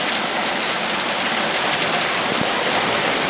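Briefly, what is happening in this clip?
Torrential rain pouring down steadily, with scattered sharp drip ticks and a low rumble of distant thunder in the background.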